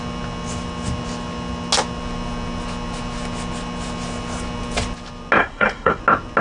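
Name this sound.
hammer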